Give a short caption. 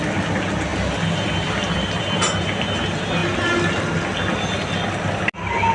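Liquid bubbling as it boils in a pan on a gas stove, a steady noise over a low background hum.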